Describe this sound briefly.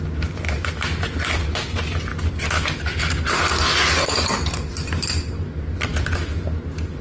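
Wooden coloured pencils being taken from a cardboard box and laid out on a table: scattered clicks and light clatter of pencils knocking together and on the tabletop, with two brief rustling scrapes, over a low steady hum.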